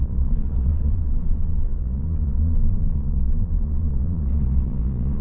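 Steady low rumble of a car's engine and tyres heard inside the cabin while driving. A faint steady hiss joins in near the end.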